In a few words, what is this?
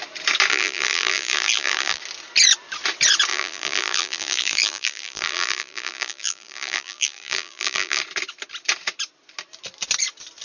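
TV mount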